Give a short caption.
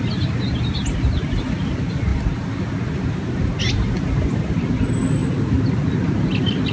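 Small birds chirping.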